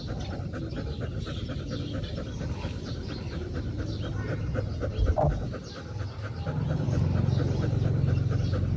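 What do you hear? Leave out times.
A dog panting steadily in quick regular breaths.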